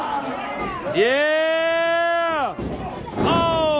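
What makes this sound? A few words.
yelling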